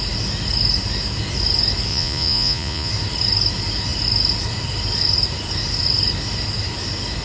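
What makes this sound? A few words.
cricket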